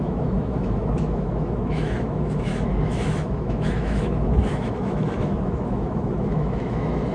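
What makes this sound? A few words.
pipe packing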